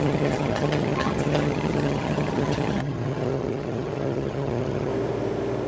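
A steady mechanical hum with an engine-like drone. About two and a half seconds in it cuts abruptly to a different, smoother steady hum.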